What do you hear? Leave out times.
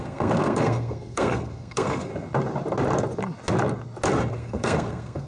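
A hammer beats repeatedly on a 0.200-inch-thick HDPE plastic canopy shell lying on a pickup tailgate.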